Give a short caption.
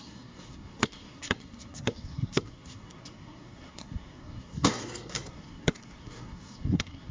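Basketball bouncing on a hard outdoor court: a series of sharp single thuds at uneven spacing.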